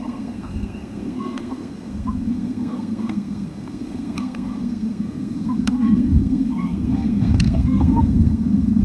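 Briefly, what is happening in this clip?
Free-range chickens foraging, giving a few soft, scattered clucks over a steady low rumble.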